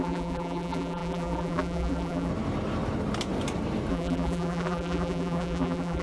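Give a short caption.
TU7A narrow-gauge diesel locomotive's V12 diesel running steadily under way, with wheels clicking over the rail joints.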